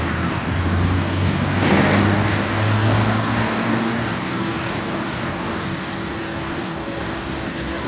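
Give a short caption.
Street traffic.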